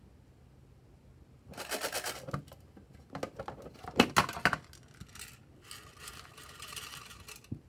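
Small plastic confetti sprinkles rattling as they are shaken out of a round box into a bowl of clear slime, in two runs of about a second or two each. Between the runs come sharp clicks as the box is handled.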